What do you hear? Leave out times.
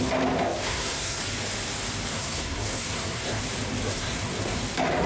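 Diced ham, shallots and butter frying alongside prawns in steel pans on a gas range: a steady sizzle.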